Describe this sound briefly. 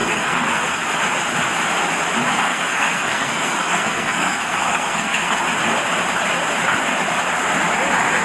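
Steady rush of water pouring onto and splashing off a water mill's wooden wheel.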